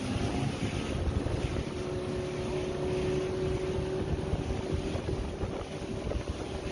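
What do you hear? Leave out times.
Pontoon boat's outboard motor running under way.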